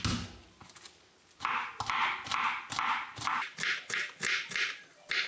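Kitchen knife chopping garlic cloves on a wooden cutting board. A few strokes at the start, then after a short pause a steady run of about two to three chops a second.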